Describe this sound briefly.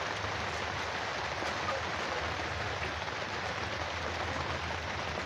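Steady tropical-storm rain falling on and around a chicken coop, with a few faint short chicken calls.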